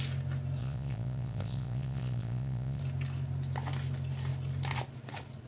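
Close-up chewing of a mouthful of instant ramen noodles, with a few short, sharp crunches and mouth clicks scattered through it. A steady low hum underneath cuts out about four and a half seconds in.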